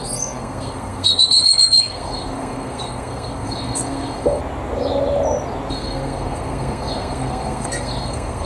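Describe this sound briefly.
Aviary birds calling.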